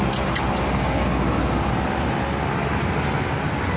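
Steady roadside traffic noise, with three quick light clicks about half a second in.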